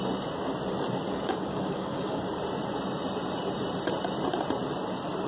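Needle-nose pliers clicking on the metal hex nut of a quartz wall-clock movement as the nut is tightened onto the hand shaft. A few sharp clicks come through: one about one and a half seconds in, and a small cluster around four to five seconds in, over a steady faint high whine.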